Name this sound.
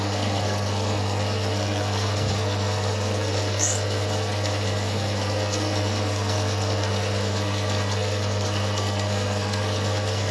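lathe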